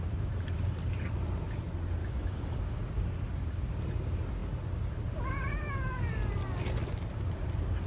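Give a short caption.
Stray cats meowing.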